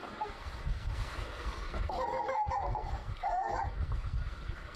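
A toddler babbling and laughing in short, high, gliding calls, about two seconds in and again near four seconds, over splashing water.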